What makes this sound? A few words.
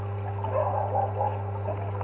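eating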